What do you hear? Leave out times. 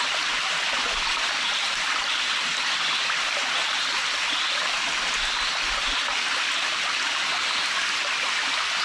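Stream water running steadily, with a few faint clicks.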